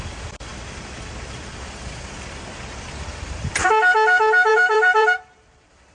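Low rumble of a vehicle driving on a dirt track. About three and a half seconds in, a vehicle horn sounds in quick repeated toots, about four a second, for a second and a half, then the sound cuts off suddenly.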